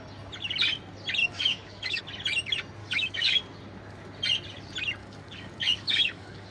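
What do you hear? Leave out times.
Male English exhibition budgerigars chirping.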